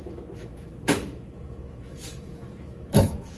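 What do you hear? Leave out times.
A handful of sharp knocks and clunks, about five, spread through the stretch.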